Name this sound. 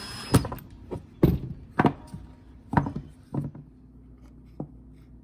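power drill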